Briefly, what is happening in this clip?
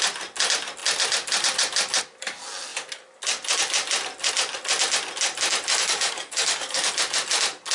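Early Smith-Corona Coronet electric typewriter being typed on: a fast, steady clatter of keystrokes.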